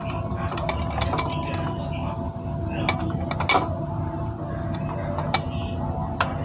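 Light scattered clicks and clinks of hands handling a TV power-supply circuit board and its small components, with one sharper click about three and a half seconds in, over a faint steady hum.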